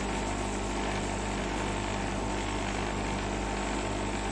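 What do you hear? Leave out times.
Electric bench grinder running steadily with a low motor hum, its buffing wheel spinning while a small brass piece is held against it for polishing.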